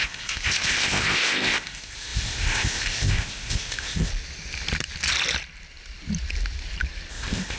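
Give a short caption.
Whitewater rapid breaking over a kayak and its helmet camera.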